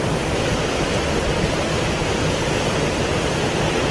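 Hurricane winds blowing steadily: an even, unbroken rushing noise.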